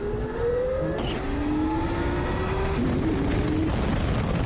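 Electric dirt bike and electric go-kart accelerating side by side: electric motor whine rising in pitch over heavy wind noise on the microphone. The whine starts afresh twice at cuts, and in the last part wind and road noise dominate.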